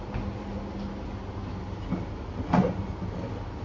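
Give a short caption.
Kitchen things being handled.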